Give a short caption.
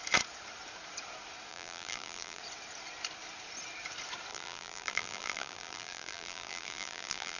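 Paint stripper working on the painted aluminium fuel tank: faint scattered crackling and ticking as the black paint bubbles and lifts.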